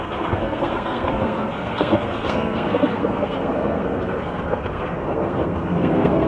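Steady rush of a storm-swollen creek's fast, muddy current.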